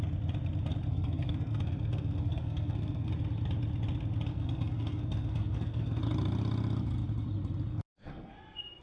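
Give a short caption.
Harley-Davidson V-twin motorcycle engine running steadily under way.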